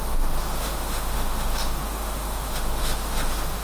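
Graphite pencil drawing on watercolour paper: light scratchy strokes, several short ones in a row.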